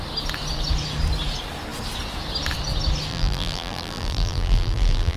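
Outdoor ambience: a steady low rumble with faint bird chirps, and a low hum that comes and goes.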